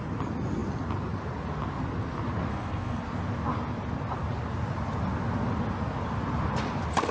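Steady low rumble and hiss of open-air court ambience. Near the end comes a quick run of three or four sharp knocks.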